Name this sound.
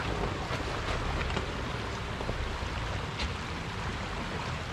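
4WD vehicle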